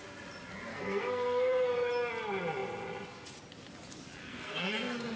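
Red deer calling during the rut: one long, moo-like call that rises and then falls in pitch, from about a half to three seconds in, and a shorter call near the end.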